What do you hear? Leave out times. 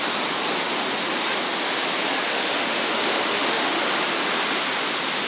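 Ocean surf: a steady wash of breaking waves.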